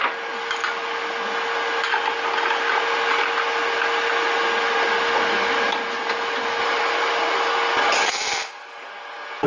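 Locking pliers working on a chainsaw's drive sprocket: metal clicks and rubbing over a steady background hum, with a short loud burst of noise near the end.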